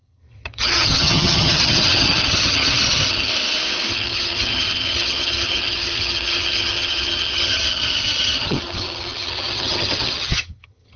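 Bauer 20V cordless right-angle drill driving a 7/16 in. spade bit through a treated 2x4 under heavy downward pressure: the motor starts just under a second in and runs steadily without stalling, its pitch sagging slightly under the load. A short knock comes about nine seconds in, and the motor cuts off suddenly shortly before the end.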